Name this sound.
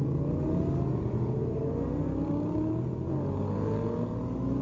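motorcycle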